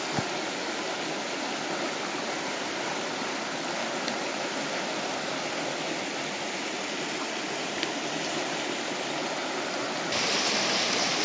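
Steady rushing of a shallow river running over stones and small rapids. About nine and a half seconds in, the sound turns a little louder and hissier.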